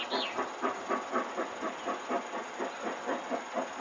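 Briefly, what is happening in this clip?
Distant LMS Black 5 steam locomotive working a train.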